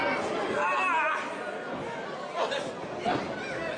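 Voices and crowd chatter in a hall, loudest in the first second and a half, then two sharp smacks from the wrestlers in the ring, about half a second apart.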